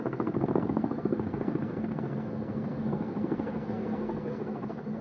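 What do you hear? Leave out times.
Boeing Vertol 107 (HKP 4) tandem-rotor helicopter passing low, its rotor blades giving a rapid, regular beating over a steady low hum.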